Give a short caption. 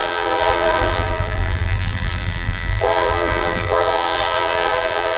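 CSX diesel locomotive air horn blowing two long blasts.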